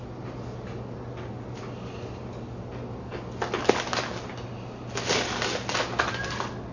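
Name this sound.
snack bag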